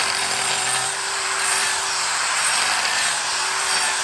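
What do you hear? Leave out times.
Corded electric angle grinder running steadily, its disc grinding away wood; the motor's whine dips slightly in pitch now and then as the disc bites under load.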